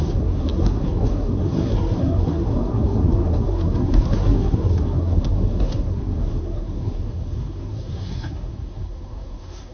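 Low road and tyre rumble heard inside an electric car's cabin, with no engine note. It fades away over the last few seconds as the car slows almost to a stop.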